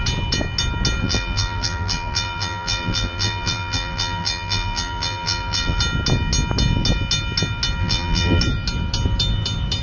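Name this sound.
crossing bell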